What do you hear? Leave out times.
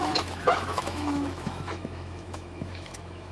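Horses' hooves clip-clopping on a paved road: a pair of harnessed horses walking.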